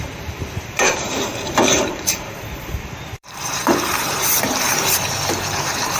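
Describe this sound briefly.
A metal spoon clinks and scrapes against a small metal saucepan as palm sugar and white sugar are stirred with a little water.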